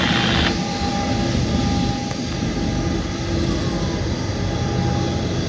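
Steady low rumble of a freight train moving away into the distance, with a faint steady hum. A brighter hiss drops away under a second in.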